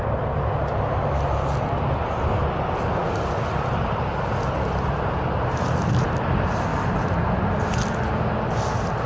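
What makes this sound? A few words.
footsteps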